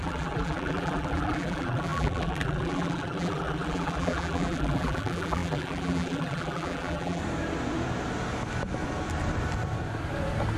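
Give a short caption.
Steady rushing air in a paint spray booth: the booth's air flow and the spray gun hissing as clear coat goes on, with a low drone underneath.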